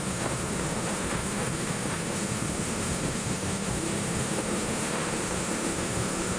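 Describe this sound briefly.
Small kart engine running at moderate speed, heard from a camera mounted on the kart, with a steady rushing noise over it.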